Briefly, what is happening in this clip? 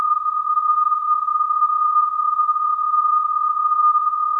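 Steady, unbroken line-up test tone, a single pure pitch, laid with colour bars at the head of a broadcast tape to set audio levels.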